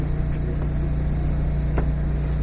Atlanta, East Lake
MARTA East Lake to North Avenue 10/20/09 0637am
Fulton County, Georgia, United States of America